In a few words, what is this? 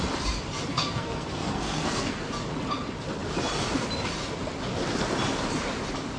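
motorboat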